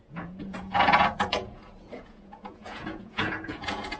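Irregular knocks and clatter of timber and tools as builders fit wooden roof beams, with a louder burst about a second in.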